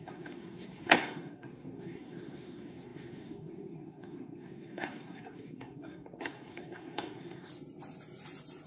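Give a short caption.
Hard ABS plastic earphone storage box being handled and opened: sharp plastic clicks and knocks from the latch and clamshell lid.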